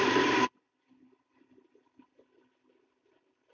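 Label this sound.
nut milk maker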